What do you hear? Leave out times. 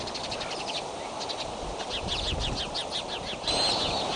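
Birds chirping rapidly and continuously, with a steady low rushing noise beneath.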